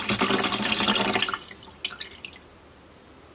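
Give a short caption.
Water gushing from a NEFF dishwasher's drain hose into a plastic bucket in two surges.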